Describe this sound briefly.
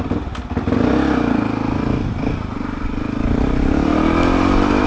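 Yamaha WR155R's single-cylinder four-stroke engine idling with a steady putter.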